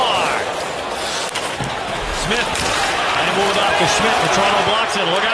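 Arena crowd noise at an ice hockey game, with scattered sharp knocks of sticks and puck on the ice and boards.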